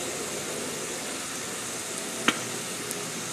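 Zucchini and carrots sizzling in butter in a stainless steel pan: a steady hiss, with a single sharp tick about two seconds in.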